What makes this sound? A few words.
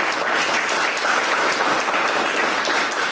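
applause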